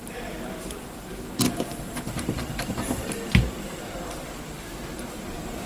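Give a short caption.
Small clicks and taps of hands handling smartphone parts and tools during reassembly.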